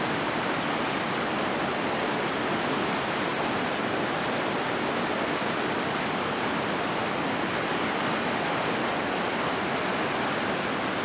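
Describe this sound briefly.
Whitewater rapids rushing steadily through an artificial slalom kayak channel.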